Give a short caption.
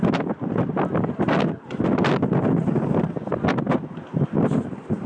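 Wind buffeting a phone's microphone outdoors: a loud, gusty, crackling rumble that rises and falls irregularly throughout.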